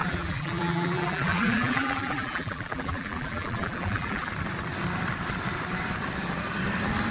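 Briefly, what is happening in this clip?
Snowmobile engine running at trail speed under the rider.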